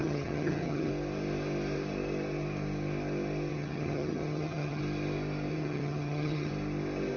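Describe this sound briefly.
Steady mechanical droning hum of a running motor, even in level and pitch throughout. A few faint knocks as the metal engine parts are handled.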